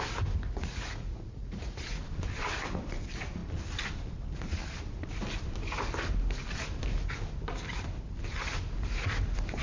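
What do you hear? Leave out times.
Bare feet scuffing and shuffling on a wooden floor.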